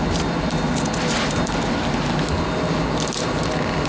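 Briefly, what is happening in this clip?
Bakery food-preparation handling sounds over a steady kitchen hum: scattered small clicks and taps.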